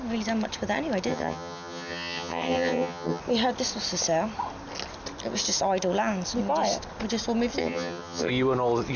Efford Walk One: More about the Showmans Guild - More about the Showmans Guild
Plymouth, UK, 14 September 2010, 08:28